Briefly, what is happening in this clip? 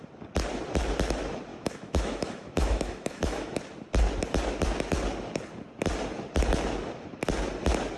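Aerial fireworks going off in rapid succession.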